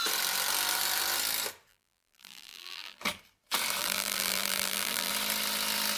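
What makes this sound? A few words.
drill press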